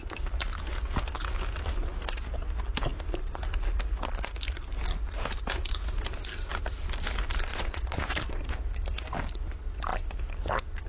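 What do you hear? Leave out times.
Close-miked sipping through plastic straws stuck into a shrink-wrapped pack of small drink bottles, with irregular clicks and crinkles from the plastic wrap, over a steady low hum.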